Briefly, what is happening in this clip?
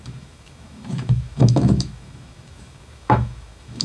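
Clicks and knocks of small tools and plastic parts being handled on a wooden table: an oral irrigator's casing, a pen-style electric screwdriver, and driver bits taken from a plastic bit case. A handful of separate knocks.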